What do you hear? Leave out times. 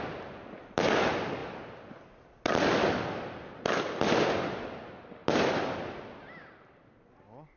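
A small Klasek Lumpic 9-shot, 20 mm firework battery firing.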